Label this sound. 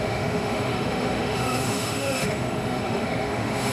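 scraping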